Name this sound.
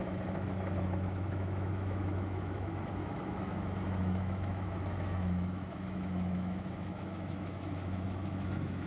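combine harvester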